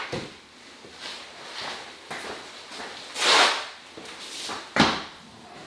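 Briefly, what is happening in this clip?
Paper rustling and handling noises in a small room.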